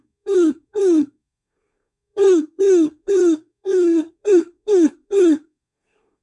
Sound effects > Animals
TOONAnml-Samsung Galaxy Smartphone, CU Kazoo, Imitation, Crow Call Nicholas Judy TDC
A kazoo imitating a crow calling.
call, crow, Phone-recording